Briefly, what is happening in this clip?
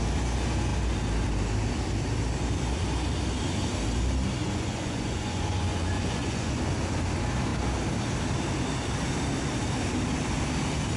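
Road traffic: vehicle engines running and passing, a steady low rumble.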